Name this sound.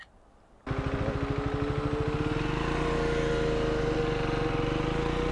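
motorcycle engine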